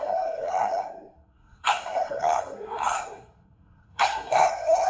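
A French bulldog howling: three drawn-out howls with a wavering pitch, separated by short pauses.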